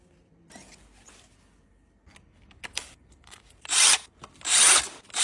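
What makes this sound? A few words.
cordless driver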